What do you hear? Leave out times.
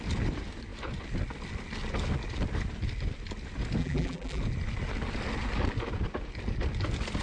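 Mountain bike descending a rough technical trail at speed: wind rumbling on the camera microphone, with frequent knocks and rattles from the bike over bumps.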